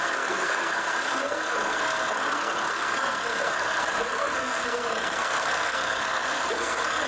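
KiHa 47 diesel railcar's engine idling, a steady, even running noise.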